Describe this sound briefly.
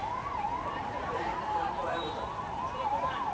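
An emergency vehicle's siren in a fast yelp.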